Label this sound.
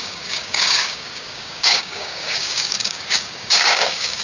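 trowel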